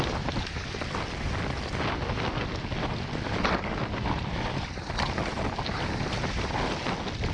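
Loud wind buffeting the microphone, with choppy waves splashing against a kayak.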